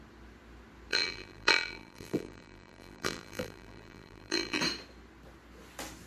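Glass lid and amber Visions glass-ceramic pot clinking together as they are handled and the lid is set on, a series of about eight sharp clinks with brief ringing, the loudest about one and a half seconds in.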